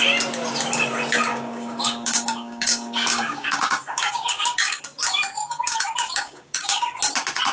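Plastic spatula scraping and knocking against a clear plastic food-processor bowl, loosening ground coconut: a run of irregular sharp clicks and scrapes. A steady hum in the background cuts off about three and a half seconds in.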